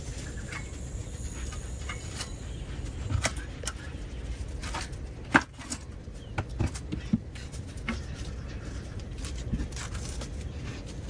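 Climbing vines being pulled off a cinder-block wall by hand: scattered rustles and snaps, with one sharp snap about five and a half seconds in, over a steady low rumble.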